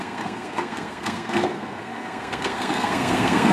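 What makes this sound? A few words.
garbage truck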